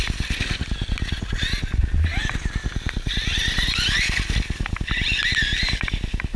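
Electric motor and drivetrain of an Axial Yeti XL RC rock racer whining up and down with the throttle as it drives over snow, with a few sharp clicks, the loudest a little before five and a half seconds in. A steady low rumble of wind on the microphone runs underneath.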